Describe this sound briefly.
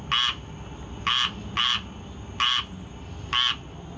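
Squirrel tree frog calling.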